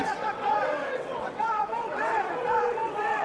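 Arena crowd shouting and cheering, many voices overlapping.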